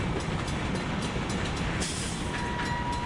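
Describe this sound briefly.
Freight train of loaded covered hopper cars rolling through a grade crossing: a steady rumble of steel wheels and clatter over the rails, with a few brief high-pitched wheel squeals as the train curves off the CSX line.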